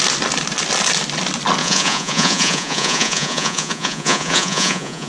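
Plastic packaging bag crinkling and rustling as it is handled and opened by hand to take out a part, in an irregular run of crackles that dies down about five seconds in.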